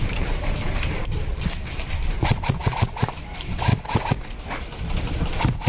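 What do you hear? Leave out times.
Running footsteps and rattling gear, a continuous run of sharp clicks and knocks.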